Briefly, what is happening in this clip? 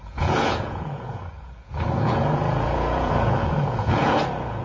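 Mercedes-AMG S63 (W222) twin-turbo V8 heard at the tailpipes through an aftermarket valve-controlled full exhaust in sport mode. It comes in with a sharp burst and idles.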